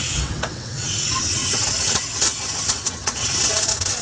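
Electric arc welding on a steel trailer frame: the arc's steady crackling sizzle, broken off for about half a second near the start and then struck again.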